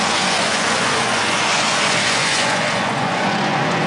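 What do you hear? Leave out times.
Pack of pure stock race cars running at speed on an oval track, a loud steady engine din.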